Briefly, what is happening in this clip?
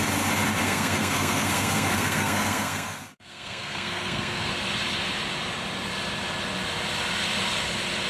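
Heavy diesel farm machinery running steadily, an engine hum over the broad noise of the machine working.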